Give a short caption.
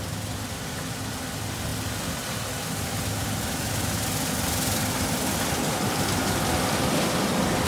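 John Deere S790 combine running while harvesting soybeans.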